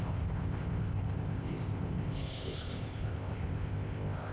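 Steady low rumble of background ambience with a faint hiss above it, and a faint high tone for about half a second a little past the middle.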